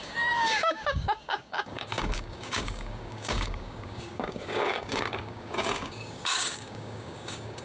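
A toddler laughing briefly at the start, then a run of clicks, knocks and rustles of baking prep: packaging handled and ingredients poured into a stainless steel mixing bowl.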